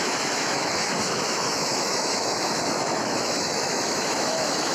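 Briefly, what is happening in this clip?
Small waterfall pouring down onto rocks and into a shallow pool, heard close up as a steady, even rush of falling and splashing water.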